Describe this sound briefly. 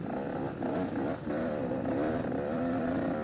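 Trail motorcycle engine running under constant throttle changes, its pitch climbing and dropping again and again as it is ridden.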